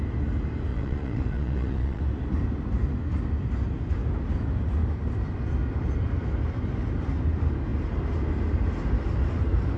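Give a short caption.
Double-stack intermodal freight cars of a CSX train rolling slowly past on the rails: a steady low rumble of steel wheels on track.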